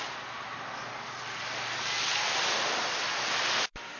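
Small waves washing onto a sandy beach, a steady rush that swells slightly and then cuts off suddenly just before the end.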